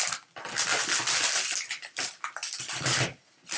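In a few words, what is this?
foil wrapper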